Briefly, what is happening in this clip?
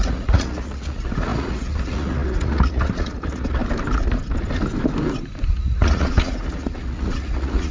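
Mountain bike ridden fast down a rough, rocky trail: continuous tyre and rattle noise with frequent sharp knocks from impacts, over a steady low rumble.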